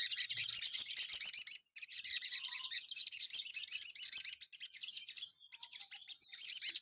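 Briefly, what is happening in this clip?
Olive-backed sunbirds (sogon) singing.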